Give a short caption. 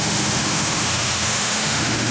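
Automatic rug washing machine running: electric gear motors humming under a steady hiss of water spraying from the rinse nozzles onto the rug.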